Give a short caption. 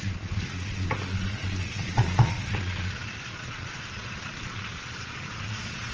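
Diced chicken sizzling as it stir-fries in a wok, with a wooden spatula scraping and knocking against the pan at irregular moments.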